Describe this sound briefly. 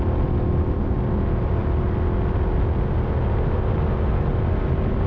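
Steady rumble of wind and road noise from a vehicle travelling along a road.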